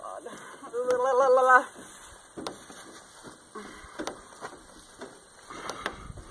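A woman's voice gives one drawn-out, high-pitched, wavering wordless sound about half a second in, amid scattered clicks and rustles. Near the end comes rumbling and rustling as her gloved hand handles the camera.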